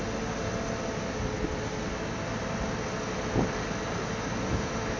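A crane's engine running steadily under a constant whine, with two faint knocks, one about midway and one near the end.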